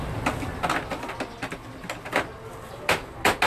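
Hard plastic clicks and taps as a white plastic part is handled and pushed into an opening in an inkjet printer's body, ending with three sharp clicks near the end as it snaps into place.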